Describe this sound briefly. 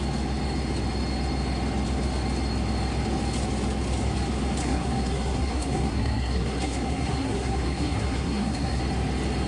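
Kubota compact tractor's diesel engine running steadily as the tractor drives through brush, heard close up from the driver's seat.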